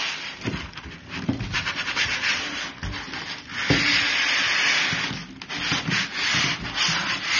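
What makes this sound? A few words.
packing foam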